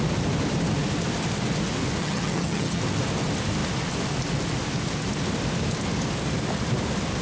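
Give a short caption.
Heavy rain pouring down steadily in a thunderstorm, with a low, steady rumble underneath.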